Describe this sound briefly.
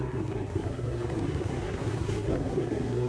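Motorbike engine running steadily while being ridden.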